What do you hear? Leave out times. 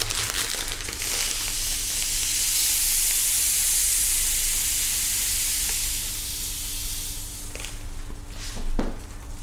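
Sand being poured from a plastic bag into cups.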